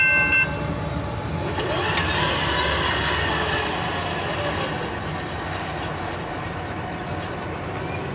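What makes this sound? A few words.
crossing bell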